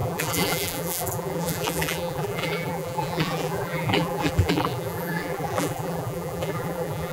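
Steady low hum with scattered small clicks and taps, a cluster of them about three and a half to four and a half seconds in.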